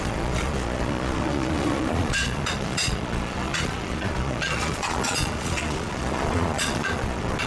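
Irregular sharp knocks of a heavy cleaver on a wooden chopping block, mixed with the clink of plates and utensils on a steel counter.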